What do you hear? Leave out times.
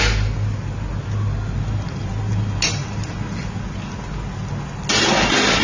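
Steel ladle stirring a simmering vegetable curry in a pan.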